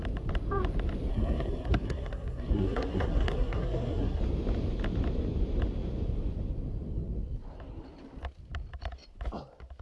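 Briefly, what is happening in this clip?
Mountain bike descending a dirt trail, heard from a helmet-mounted camera: heavy wind and tyre rumble with constant rattling knocks from the bike and the shaky mount.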